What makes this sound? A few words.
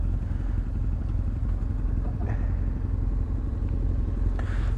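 motorcycle engine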